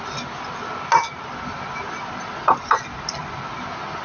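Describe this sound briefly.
Light clinks and knocks on porcelain bowls as food is picked from them by hand.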